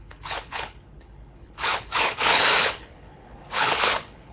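Cordless drill driving an engine-mount bolt out of a dirt bike's frame in short spurts: two brief ones, then a longer run of about a second, then one more brief spurt near the end.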